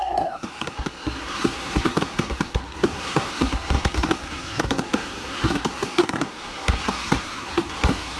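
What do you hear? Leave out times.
Fireworks display: a dense, continuous barrage of aerial shell bangs and crackling.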